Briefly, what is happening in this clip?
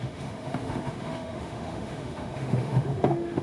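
JCB 3DX backhoe loader's diesel engine running steadily under hydraulic load, with a steady whine.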